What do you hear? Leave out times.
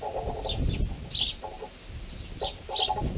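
Sparrows pecking at bread wedged in a tent guy line.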